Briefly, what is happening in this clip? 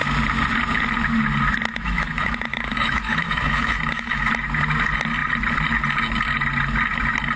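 Modified production speedway car's engine running steadily, heard from inside the car.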